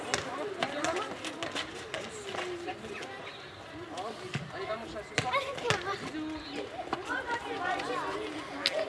Le Bourg, Champsecret, France - Arrivée à lécole
It's school time, children pull suitcases on wheels, take balloons. The first moments in school are made of games.